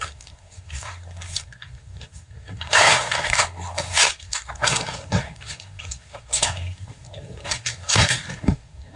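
Plastic packaging and paper crinkling and rustling in short irregular bursts as goods are handled, the loudest crackle about eight seconds in.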